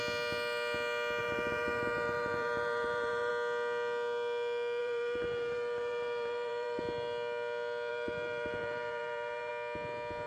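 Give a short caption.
Rotating outdoor warning siren sounding a steady, held tone, loud and slowly swelling and fading as the horn turns toward and away from the listener.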